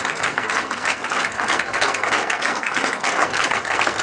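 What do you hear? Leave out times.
A crowd applauding steadily, a dense run of many hands clapping.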